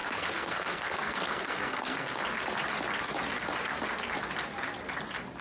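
Audience applauding with many hands, dying away near the end.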